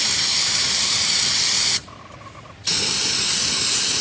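Aerosol can of brake cleaner spraying a steady hiss onto an oily broken part to degrease it; the spray stops for just under a second about two seconds in, then starts again.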